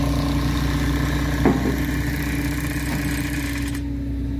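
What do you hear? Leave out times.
Rail grapple truck's engine running.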